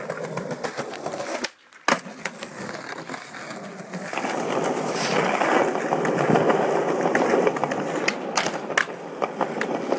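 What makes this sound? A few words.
skateboard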